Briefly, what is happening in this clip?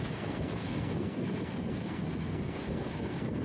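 Loaded coal hopper cars rolling past with a steady rumble of steel wheels on rail.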